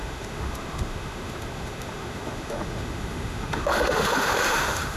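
A hooked northern pike thrashing at the surface of shallow water: one splash that starts about four seconds in and lasts about a second and a half, fading out.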